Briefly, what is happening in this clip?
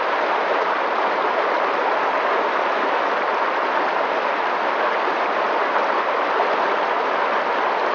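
Water flowing fast, a steady rushing hiss.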